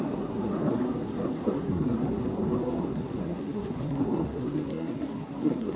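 Rolling thunder from a winter thunderstorm, a deep rumble that slowly fades, with faint rain ticking underneath.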